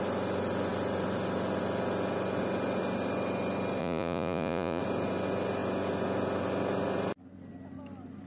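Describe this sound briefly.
Fire truck's engine-driven pump running steadily under load, with the even rush of its roof nozzle spraying a long jet of liquid.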